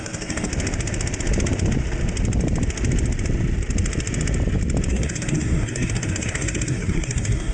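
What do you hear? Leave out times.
Trusty garden tractor's 5.5 hp JAP single-cylinder engine running under load while pulling a plough.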